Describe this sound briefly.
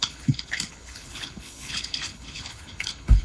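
Cat eating from a food bowl: faint, irregular crunching and chewing clicks.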